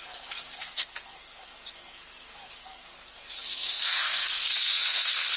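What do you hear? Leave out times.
African elephant drinking at a waterhole: water sloshes and trickles as it draws water up its trunk and lets it run into its mouth.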